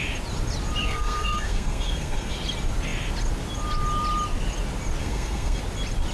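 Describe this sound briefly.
African bushveld ambience.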